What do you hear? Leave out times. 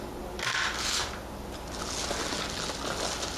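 Handling noise from a padded paper mailer and packaging: soft crinkling and rustling as hands dig into the envelope, broken by a few sharp taps or clicks.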